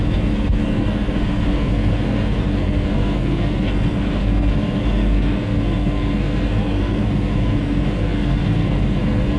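Steady mechanical hum with a constant low tone and a light hiss, even throughout; a single small click about a second in.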